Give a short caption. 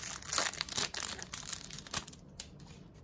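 A hockey trading-card pack's wrapper being crinkled and torn open by hand.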